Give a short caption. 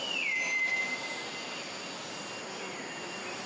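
Forest ambience.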